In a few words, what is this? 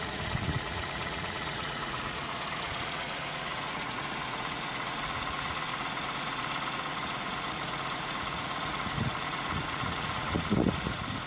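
car engine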